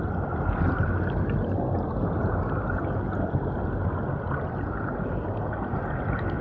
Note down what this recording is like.
Recorded in stereo with two hydrophones and an H4n recorder.